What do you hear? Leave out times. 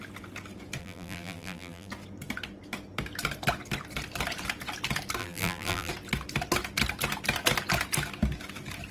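Wire whisk beating eggs and milk in a bowl.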